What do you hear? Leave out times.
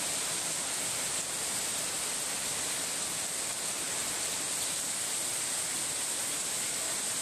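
Heavy rain pouring steadily onto wet floor tiles and into standing puddles, an even, loud hiss.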